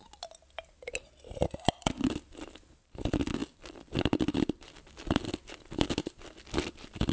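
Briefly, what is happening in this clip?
Ice cubes being bitten and crunched between the teeth, right at a wired earphone's in-line microphone.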